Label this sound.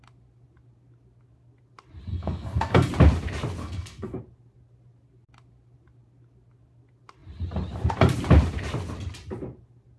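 cat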